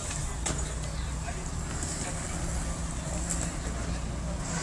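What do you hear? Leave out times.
Skatepark sounds: skateboard wheels rolling on concrete and scattered sharp clacks of boards popping and landing.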